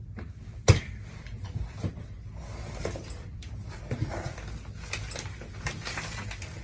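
A sharp knock about half a second in, then scattered light taps and soft rustling: someone moving in behind a cardboard puppet theatre on a tabletop and handling the puppets.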